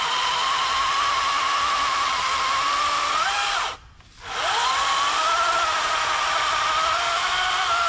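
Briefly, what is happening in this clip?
Wild Badger 40V brushless cordless electric chainsaw cutting through a log: a steady high motor whine that sags in pitch as the chain bites into the wood and recovers as the load eases.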